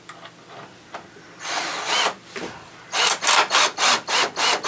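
Power drill driving a screw into pallet wood: one short run about two seconds in, then the trigger worked in quick bursts, about three a second, from about three seconds in.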